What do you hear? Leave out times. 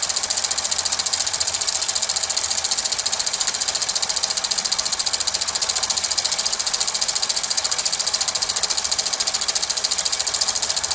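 Super 8 film projector running with a fast, steady mechanical clatter.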